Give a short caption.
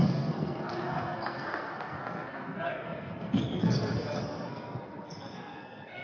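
Basketball game sounds in a gym: a ball dribbled on the hardwood court, with players and spectators shouting and talking.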